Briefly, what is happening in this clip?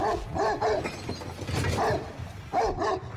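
A gas welding torch hisses steadily.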